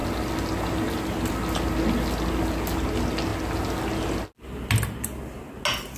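Mutton dalcha bubbling steadily as it simmers in an open pot. After a break, a few sharp clinks of a ladle against a steel serving bowl, the loudest about five and a half seconds in.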